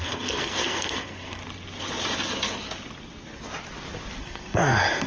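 Dry grass of a bird's nest rustling and crackling as it is pulled by hand from a car's exhaust heat shield, over the first three seconds or so. Near the end comes a short vocal exclamation that slides down in pitch.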